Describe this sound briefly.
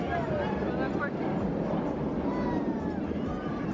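Inverted roller coaster train running along its steel track, a steady low rumble, with riders' drawn-out screams and crowd chatter over it.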